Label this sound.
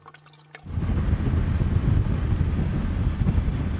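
vehicle wind noise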